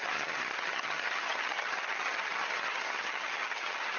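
Studio audience applauding steadily, a crowd of many hands clapping at once.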